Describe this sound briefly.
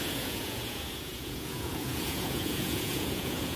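Sea surf washing in over the shallows: a steady rushing noise with a heavy low rumble, swelling and easing as the waves come in.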